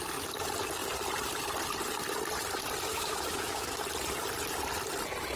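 Steady trickle of running water, dropping a little in level about five seconds in.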